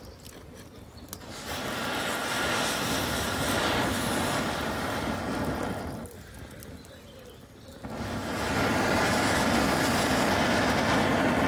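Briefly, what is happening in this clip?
Long blows of breath through a telescopic metal fire blowpipe into the embers of a wood fire, heard as a rushing hiss.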